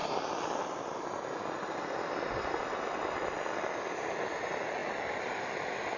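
Anar (flowerpot) fountain fireworks burning, a steady rushing hiss of spraying sparks.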